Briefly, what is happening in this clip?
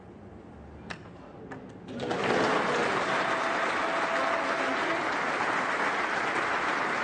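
Snooker audience applauding a century break. A couple of sharp snooker-ball clicks come first over a quiet hall.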